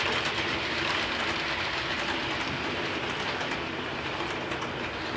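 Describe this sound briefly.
HO-scale model passenger train rolling along the layout's track: a steady rumble of wheels on rail with a faint steady hum.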